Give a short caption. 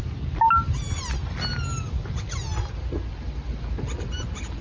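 A squeaky dog toy squeaking a few times in short high squeaks.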